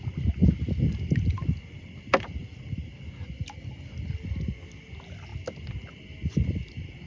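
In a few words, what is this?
water sloshing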